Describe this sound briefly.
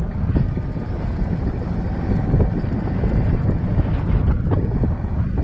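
Wind buffeting the microphone of a camera mounted on a moving road bike, a steady low rumble, with a few faint knocks along the way.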